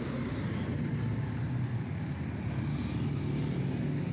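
A motor vehicle's engine running steadily, a continuous low hum with street traffic around it.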